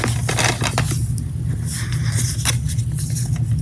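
Plastic DVD case being picked up and turned over on carpet: a few light clicks and scrapes, most in the first second and a half, over a steady low hum.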